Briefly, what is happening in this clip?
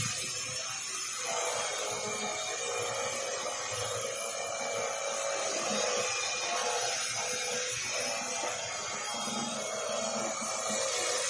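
Quadcopter's electric motors and propellers whirring steadily as it hovers overhead.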